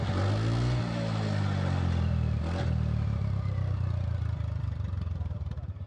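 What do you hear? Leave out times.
TVS Ntorq 125 scooter's single-cylinder four-stroke engine heard at the exhaust.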